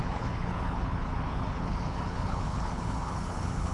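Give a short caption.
Helicopter flying overhead, its rotor and engine note sliding down in pitch as it passes.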